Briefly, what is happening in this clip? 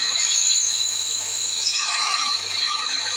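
Wood lathe running with a steady low hum while a hand-held turning tool cuts the spinning wooden spindle, giving a scraping cutting noise.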